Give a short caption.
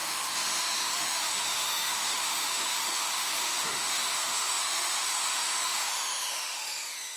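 Electric drill turning a Jiffy mixer paddle in a container of glaze slurry, running at a steady speed with a high whine.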